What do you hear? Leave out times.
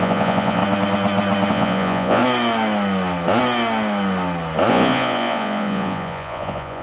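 Yamaha RX-King's two-stroke single-cylinder engine revved on the stand through a Nakama Pro Racing 'standar racing' (SR) exhaust.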